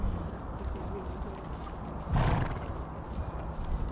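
Horses walking along a dry dirt-and-grass track, heard as a steady rush of noise. About halfway through, one short, breathy snort from a horse is the loudest sound.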